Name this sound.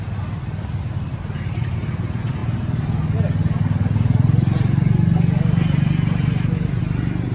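vehicle engine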